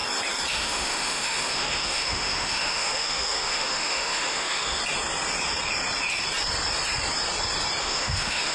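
Steady chorus of chirring insects with a constant high-pitched whine. It starts abruptly just after the beginning and holds even, with a few faint ticks.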